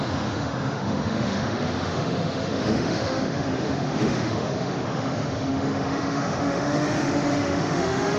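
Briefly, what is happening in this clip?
A pack of street stock race cars running at racing speed, their engines blending into a loud, steady drone. Several engine notes rise and fall as the cars accelerate and lift through the turns.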